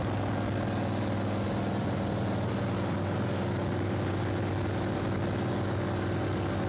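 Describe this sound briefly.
Harley-Davidson flathead V-twin engine running at a steady, unchanging speed while the motorcycle is ridden.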